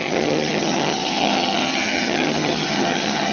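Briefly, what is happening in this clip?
Several modified four-stroke 125cc underbone motorcycles racing on a dirt track, their engines revving up and down over one another.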